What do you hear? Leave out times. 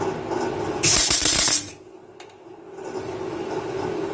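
MIG welder tacking a steel repair panel onto a vehicle chassis.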